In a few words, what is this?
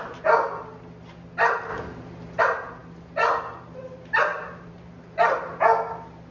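dog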